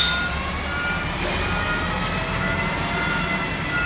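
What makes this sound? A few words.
garbage truck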